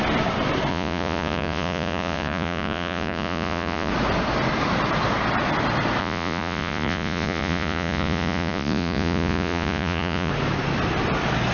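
Steady road traffic: a coach bus's diesel engine as it pulls out onto the road, with cars and motorbikes passing.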